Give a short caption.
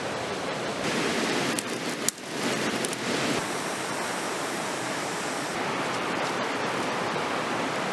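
Steady rushing of a forest stream.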